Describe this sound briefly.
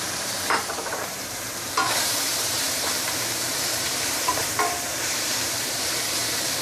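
Cabbage sizzling in hot oil in a stainless steel wok, stirred with a wooden spatula that knocks against the pan now and then.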